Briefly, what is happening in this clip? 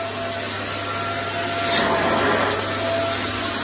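Wertheim 7 Series canister vacuum cleaner running. It is first drawn over sofa upholstery with a hose tool, with a faint steady whine.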